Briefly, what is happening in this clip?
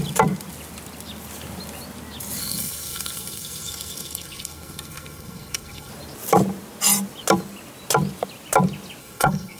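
Sharp knocks with a ringing pitch.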